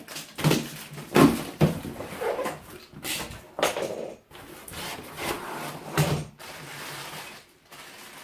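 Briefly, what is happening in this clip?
Packed small parts of an exercise machine being rummaged through and handled.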